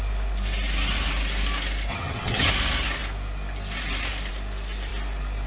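Global industrial sewing machine stitching faux leather in a few short runs, over the steady hum of its motor.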